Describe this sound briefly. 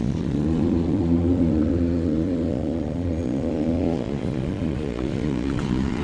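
Motorcycles and scooters passing on a city street.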